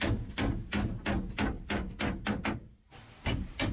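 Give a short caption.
Hammer nailing wooden slats to a cabinet frame.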